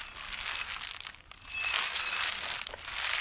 Espace culturel Assens, Nussernte auf französisch
Espace culturel Assens, Nüsse Nusserste, der Musiksound ist zeitgenössisch, die Erfindung ist typisch französisch
Assens, Switzerland, 28 October 2011, 14:29